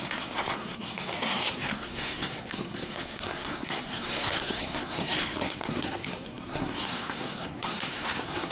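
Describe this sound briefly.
Brown kraft-paper parcel wrapping and clear packing tape picked at and torn open by hand.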